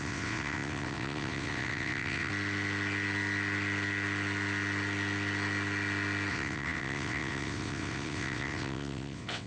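Hot air rework station's blower running steadily, a hum with a hiss of air, while it heats a phone microphone's solder joints. The air hiss grows stronger through the middle and eases off near the end as the nozzle is taken away.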